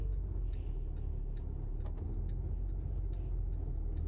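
Semi-truck's diesel engine running steadily with a low rumble as the truck takes a tight right turn, with light ticks about twice a second.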